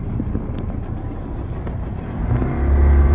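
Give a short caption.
A small boat's motor running steadily at low speed under way.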